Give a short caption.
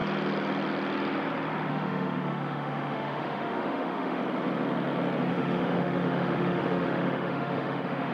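Beech F33A Bonanza's six-cylinder piston engine and propeller running steadily.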